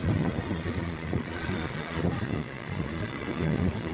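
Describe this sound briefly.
Freight train of BTPN tank wagons rolling past: a steady rumble of steel wheels on rail.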